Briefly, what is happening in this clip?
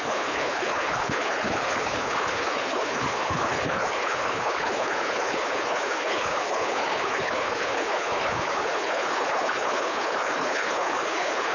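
Small creek water running with a steady rushing sound.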